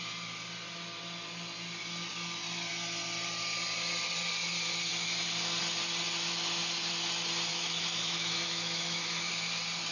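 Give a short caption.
Hydraulic rock splitter's power unit running with a steady hum.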